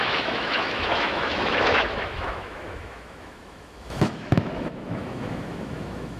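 Small rocket's motor crackling and hissing loudly at launch, fading over about three seconds as it climbs away. Then come two sharp bangs about a third of a second apart, followed by a lower rush of noise.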